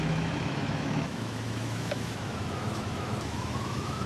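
Batter-coated banana fritters deep-frying in a large stainless steel fryer of hot oil: a dense, steady sizzle, with a low steady hum underneath and a sharp click about two seconds in.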